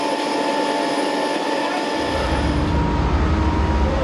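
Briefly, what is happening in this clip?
Steady mechanical hum of running machinery with several fixed tones.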